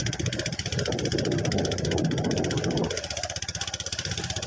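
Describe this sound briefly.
Small engine of an outrigger fishing boat running steadily under way.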